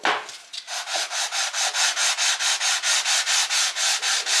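A Volvo Penta 2003D heat exchanger part being hand-sanded on abrasive paper laid on flat glass. After a couple of light knocks, steady strokes of rubbing start about a second in and go at about four a second. It is flattening the end faces so they seal against the end caps.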